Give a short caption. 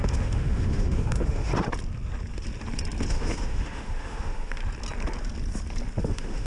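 Wind rushing over a handlebar-mounted action camera's microphone as a mountain bike rolls fast down a dirt trail. It comes with a constant tyre rumble and many sharp knocks and rattles from the bike as it hits bumps.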